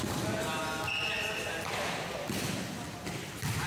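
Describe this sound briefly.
Volleyballs being struck and bouncing in a reverberant indoor sports hall during a warm-up drill.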